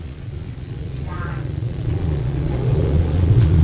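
Motorbike engine running, a low rumble that grows steadily louder as it approaches.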